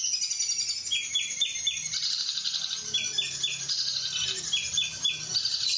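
Caged Madura long-tailed shrike (cendet) singing a fast, unbroken, sewing-machine-like chatter, high in pitch. Short runs of three or four lower notes break in every second or so.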